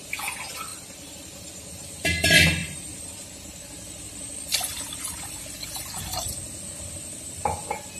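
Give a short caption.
Several scattered clinks and knocks in the kitchen, over a faint steady hiss from the gas burner under a pan of sugar and water.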